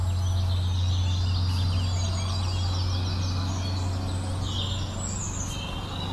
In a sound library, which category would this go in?
Soundscapes > Nature